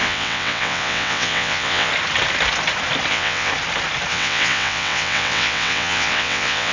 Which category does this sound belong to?
Sound effects > Natural elements and explosions